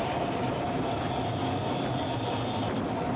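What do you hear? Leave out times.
Kolkata electric tram running along its track, heard from on board: steady rumble and clatter of the wheels on the rails with a steady hum.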